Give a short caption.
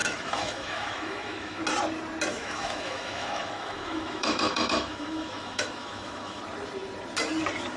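A spatula stirring and scraping chicken as it fries in masala in a pan, over a faint sizzle. The spatula knocks on the pan at irregular intervals.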